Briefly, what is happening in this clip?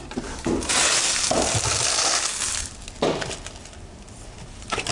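A cloth rubbing over a plastic jug of transmission fluid.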